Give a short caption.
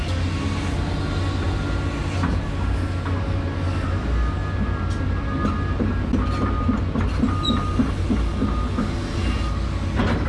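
Excavator diesel engine running steadily, heard from inside the operator's cab, with the hydraulics working as the bucket digs soil out of the shoring box.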